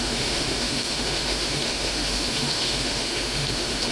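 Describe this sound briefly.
Spinach pakoras (palak pakoras) deep-frying in hot oil: a steady sizzle with scattered small crackles.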